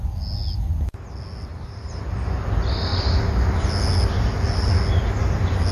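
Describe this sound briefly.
Outdoor nature ambience: a steady low rumble with repeated short, high-pitched chirps of small animals.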